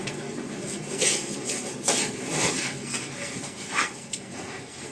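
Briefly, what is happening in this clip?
A hand slapping and smearing wet cement mortar onto a rough concrete wall around pipe fittings: irregular short scrapes and pats.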